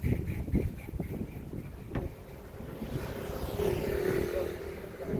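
Knocks and low thumps from a large wooden cabinet being tilted and shifted by hand across grass. About halfway through, a motor vehicle's engine rises and fades as it passes.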